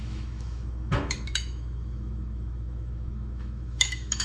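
A metal spoon clinking against a small ceramic bowl: a few light, ringing clinks about a second in, and another quick cluster near the end, over a steady low hum.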